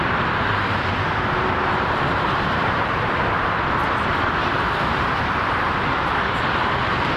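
Steady jet engine noise from a Boeing 777-300ER climbing out after takeoff, its two GE90 turbofans at climb thrust.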